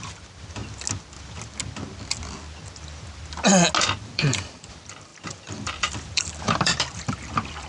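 A fishing handline is hauled in hand over hand with a hooked fish on it, giving scattered light taps and splashy clicks and a few sharper knocks about six and a half seconds in. A short falling vocal sound comes about three and a half seconds in, over a low steady hum.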